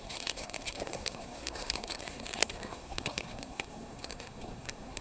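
Plastic bag and packaging crinkling in the hands, a string of irregular small crackles.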